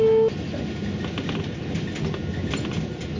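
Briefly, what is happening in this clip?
Locomotive running and rolling on rails as it pushes a Russell snow plow through snow, heard as a steady rumble with light rail clicks from inside the cab.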